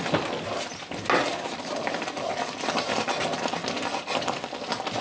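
Wooden spatula stirring a thick cream sauce with vegetables in a cast-iron skillet, scraping and tapping against the pan, with one sharper knock a little under one and a half seconds in.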